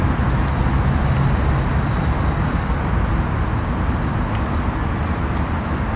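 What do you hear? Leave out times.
Steady road traffic noise.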